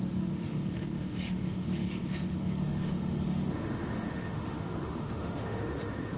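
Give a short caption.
Small metal hand trowel scraping and digging into dry, loose soil, a few scratchy scrapes over a steady low hum.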